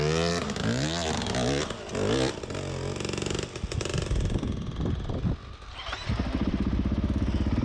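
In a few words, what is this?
dirt bike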